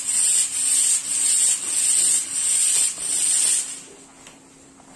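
Stage fog machine spraying a loud hiss that comes in surges about every half second, then cuts off about four seconds in.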